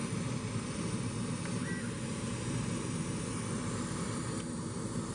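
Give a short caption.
CNC laser cutter running while it cuts polyurethane foam: a steady, even rushing noise that holds the same level throughout.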